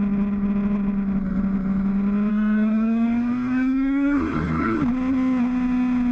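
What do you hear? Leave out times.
Motorcycle engine running at steady high revs under way.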